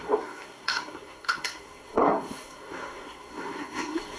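Handling noise of small objects knocked on a wooden table: a few light clicks and knocks, with one loud knock about two seconds in.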